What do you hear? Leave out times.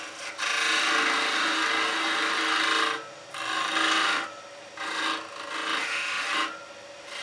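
Record Power Coronet Herald wood lathe running with a steady hum while a hand-held turning tool cuts the spinning golden cypress blank.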